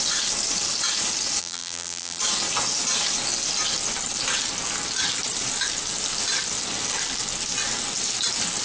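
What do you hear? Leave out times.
Oil sizzling and crackling steadily in a steel pan as rolled pieces of fish shallow-fry, with a spoon basting hot oil over them.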